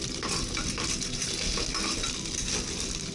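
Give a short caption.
Spatula and spoon scraping and stirring popcorn kernels around an aluminium pressure-cooker pot, the kernels rattling against the metal while the oil sizzles as they heat before popping.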